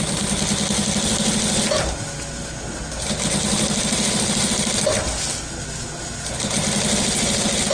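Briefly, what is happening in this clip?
Industrial lockstitch sewing machine stitching a dress-shirt seam in four short runs, a fast even chatter that speeds up at each start and stops with a sharp click. It is sewing while the thread tension is checked.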